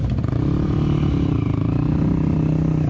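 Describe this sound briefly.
Can-Am Renegade 800 ATV's V-twin engine running while riding, its pitch rising and falling with the throttle.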